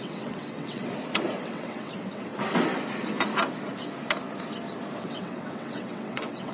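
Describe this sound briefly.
Scattered light metallic clicks and taps as a motorbike's oil drain bolt is threaded in by hand and a tube socket wrench is handled, over steady background noise.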